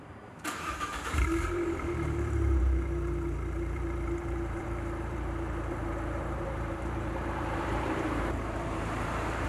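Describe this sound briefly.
Abarth 500's turbocharged 1.4-litre four-cylinder through a UNICORSE aftermarket rear muffler.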